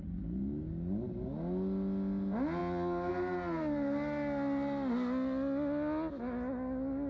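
Sport motorcycle engine revved hard: the revs climb in steps and hold high, then drop sharply about four and a half seconds in and climb again with two more sharp drops, as the bike launches and shifts up through the gears.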